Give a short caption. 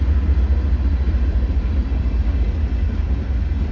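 Norfolk Southern freight train's tank cars, covered hoppers and a boxcar rolling past close by: a loud, steady low rumble of steel wheels on rail.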